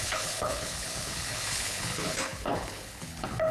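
Freshly seared chicken pieces sizzling in a hot frying pan as a wooden spatula scrapes them out into a ceramic baking dish. The sizzle fades about one and a half seconds in, followed by a few knocks and scrapes of the spatula against the pan.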